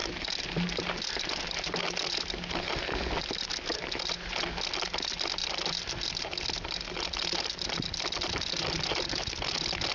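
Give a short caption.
Bicycle rolling over a rough road, with a continuous crackle of tyres on grit and a rattle of the bike and the camera jostling.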